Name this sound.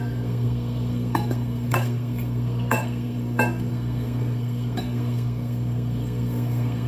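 cutlery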